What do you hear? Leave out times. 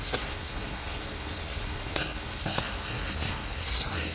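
A paper craft tag handled on a table: soft rustles and light taps.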